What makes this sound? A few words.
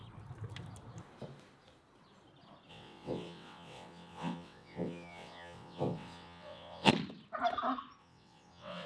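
axe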